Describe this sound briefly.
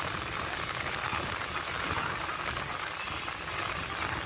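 Steady rushing noise of riding in a moving vehicle: a low rumble with road and wind hiss.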